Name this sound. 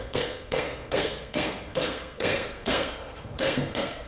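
hockey stick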